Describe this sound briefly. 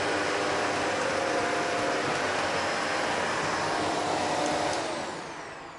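Shark DuoClean upright vacuum cleaner running on its hard-floor setting over tiles: a steady motor hum and airflow rush.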